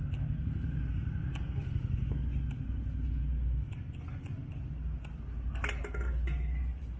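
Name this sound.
street traffic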